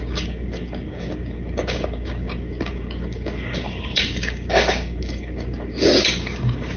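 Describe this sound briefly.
Biting into and chewing tacos, with crunchy bites in irregular clusters.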